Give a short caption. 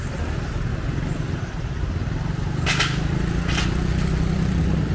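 A motorbike engine passing close.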